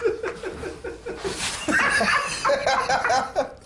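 A man laughing in a run of short chuckles, with a breathy burst about one and a half seconds in.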